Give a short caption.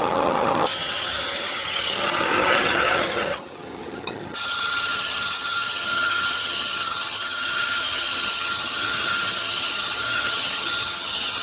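Belt grinder grinding the edge of a steel plate: a loud, steady abrasive hiss with a faint, steady whine from the machine.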